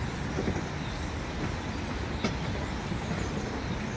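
Steady outdoor background noise, heaviest in the low end, with one sharp click about halfway through.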